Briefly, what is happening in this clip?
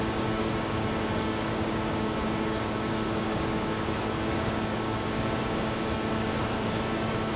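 Motor and propeller of an FPV model aircraft, heard from its onboard camera, running at a constant steady pitch with a rushing hiss of air beneath it.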